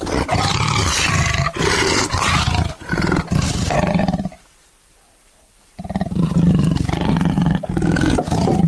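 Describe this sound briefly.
A tiger roaring over and over, in calls of varying length separated by short pauses.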